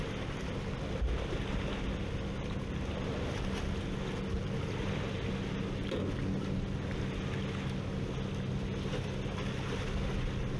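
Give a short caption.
Wind on the microphone over a steady hiss.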